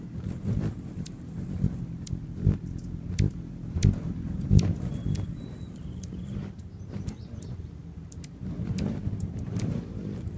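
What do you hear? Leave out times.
Hummingbirds chasing around a feeder.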